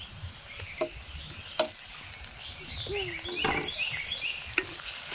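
Small birds chirping in quick repeated notes over a low background rumble, with a few sharp clicks.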